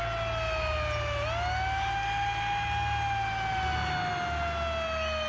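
A loud, sustained siren-like tone from the stage sound system, sliding slowly down in pitch and snapping quickly back up, once about a second in and again near the end, over a low pulsing hum.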